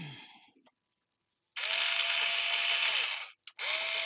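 Handheld electric screwdriver running in short bursts of one to two seconds, driving a screw into a chassis frame. Its motor whine sags in pitch as each burst stops. The screw is not going in properly.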